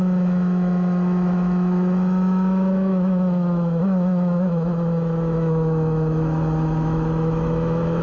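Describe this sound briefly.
Van Diemen F2000 open-wheel race car's four-cylinder engine at racing speed, heard from the cockpit.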